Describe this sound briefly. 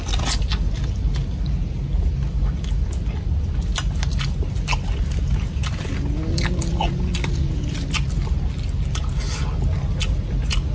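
Close-up eating sounds: a person chewing and crunching crispy fried crocodile and raw bok choy, with irregular wet clicks and crunches over a steady low hum.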